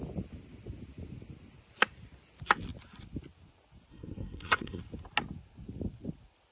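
Kitchen knife knocking sharply on a wooden cutting board while onions are trimmed and peeled: four crisp knocks, two close together and two more a couple of seconds later, over a low rumble.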